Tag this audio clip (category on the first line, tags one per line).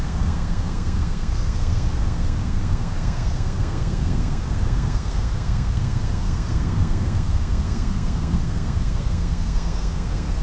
Soundscapes > Nature
nature
alice-holt-forest
raspberry-pi
soundscape
field-recording
phenological-recording
natural-soundscape
meadow